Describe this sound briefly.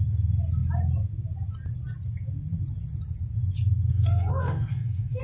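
Night outdoor ambience: a continuous high-pitched insect trill over a steady low rumble on the microphone.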